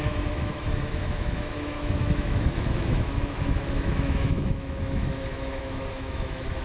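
Wind buffeting the microphone of a camera on a moving bicycle, a loud low rush with tyre noise on asphalt and a faint steady hum above it.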